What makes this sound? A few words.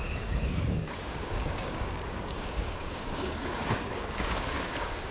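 wind and waves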